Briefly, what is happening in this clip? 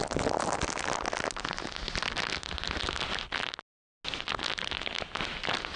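Dense, irregular crackling clicks with hiss in three stretches.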